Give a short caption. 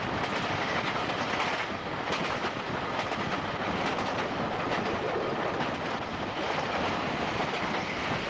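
Class 504 electric multiple unit running at speed, heard from an open carriage window: the steady noise of the ride with the wheels clattering over the rail joints.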